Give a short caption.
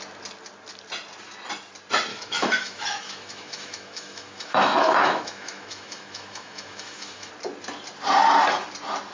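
Plastic spoon stirring thick baked beans in a heavy pot.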